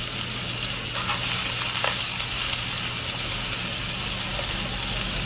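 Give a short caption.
Cubes of filet steak and sliced onion sizzling in a nonstick frying pan on a gas cassette stove, with a few light ticks of chopsticks against the pan as the meat is turned.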